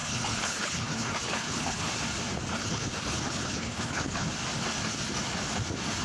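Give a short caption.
Passenger train running at speed, heard through an open coach window: a loud, steady rumble of wheels on the rails with occasional clacks.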